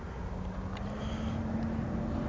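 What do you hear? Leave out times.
Four Alco diesel-electric locomotives working upgrade, their engines droning steadily over a low rumble and growing louder as the train approaches.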